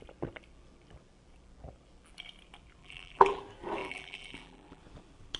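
A person chewing and working food around the mouth, close to a lapel microphone, with small wet clicks and lip smacks and a sharper short mouth sound about three seconds in.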